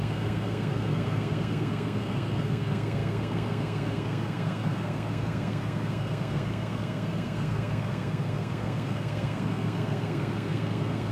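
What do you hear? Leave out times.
Car cabin noise at interstate speed: a steady low drone with road and tyre hiss, unchanging throughout.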